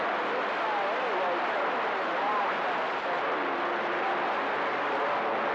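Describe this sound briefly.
A CB radio receiving on channel 28 passes a steady rush of static.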